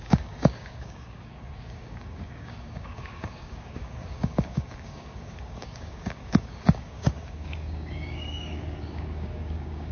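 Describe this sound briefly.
Quick footsteps on artificial turf: sneakers planting and pushing off in short bursts of three or four sharp steps during a defensive shuffle drill.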